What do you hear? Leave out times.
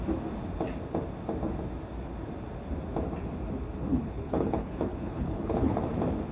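Shonan Monorail suspended (SAFEGE) car running on its rubber tyres inside the overhead track, heard from the driver's cab: a steady rumble with frequent irregular rattles and knocks.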